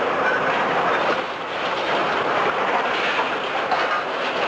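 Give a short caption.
Demolition with a Menck M152 cable crawler crane and wrecking ball: a steady, rough clatter of machinery and falling masonry.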